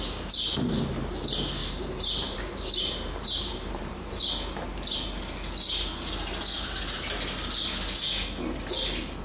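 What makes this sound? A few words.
bird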